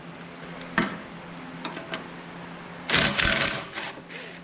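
Cordless drill with a socket extension spinning a bracket bolt out of the engine, in a short run of under a second about two and a half seconds in, after a click about half a second in.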